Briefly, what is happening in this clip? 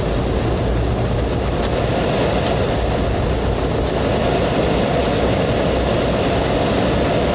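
Steady rumble and hiss inside a car driving slowly along a waterlogged, rain-soaked road: engine and tyre noise through standing water.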